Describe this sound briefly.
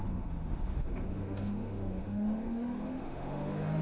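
Rally car engine heard from inside the cabin, revving hard through the gears: its pitch climbs again and again and drops back at each upshift.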